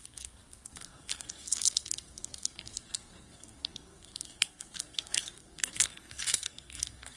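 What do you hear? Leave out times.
Clear blue slime being stretched, folded and squeezed by hand, giving irregular sticky crackles and small pops.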